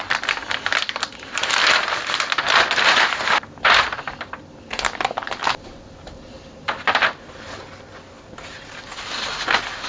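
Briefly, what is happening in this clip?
Close-up food-prep handling sounds.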